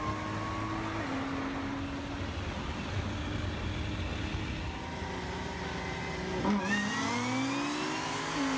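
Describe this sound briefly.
High-horsepower cars racing side by side from a roll at full throttle.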